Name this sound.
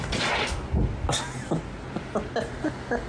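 knocking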